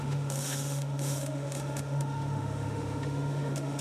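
Baitcasting reel being cranked steadily, its gears whirring and clicking as a hooked fish is reeled in to the boat, over the steady low drone of the boat's motor.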